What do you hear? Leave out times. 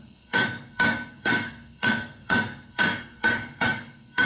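Hand hammer striking red-hot quarter-inch bar stock on an anvil, drawing out a square taper.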